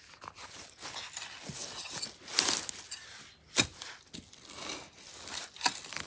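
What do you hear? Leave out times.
Garden fork being pushed into soil and levered through leaf litter and strawberry plants: irregular scraping and crunching.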